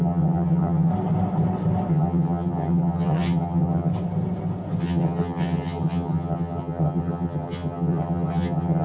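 Tatra T3SU tram running, heard from aboard: a steady rumble and hum with a few steady tones, and several brief sharp clicks, the loudest about three and a half seconds in.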